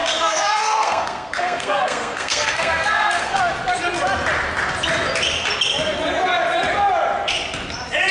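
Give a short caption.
Basketball game in a school gym: a ball bouncing on the hardwood floor and sneakers squeaking, under players and people on the benches calling out.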